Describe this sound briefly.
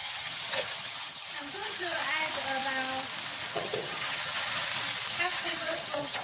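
Napa cabbage sizzling in hot vegetable oil in a cast-iron skillet while it is stir-fried and turned with a spatula. The hiss is steady and swells and eases as the leaves are moved.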